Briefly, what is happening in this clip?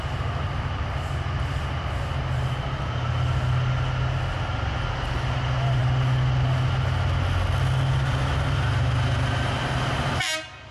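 CFR class 82 LDH diesel-hydraulic locomotive working under power as it pulls a passenger train out of the station, a steady low drone.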